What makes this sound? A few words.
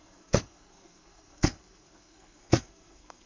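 Tesla coil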